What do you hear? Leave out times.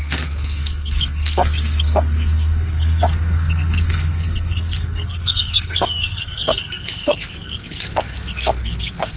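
Domestic hen clucking over and over in short clucks, with higher chirping at times.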